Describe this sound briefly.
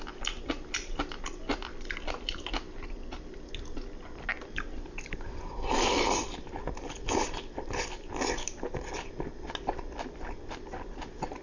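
Close-miked crunchy chewing and biting of freshly made kimchi and gukbap.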